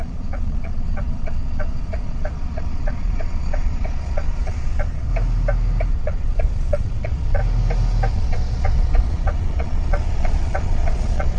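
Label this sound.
truck engine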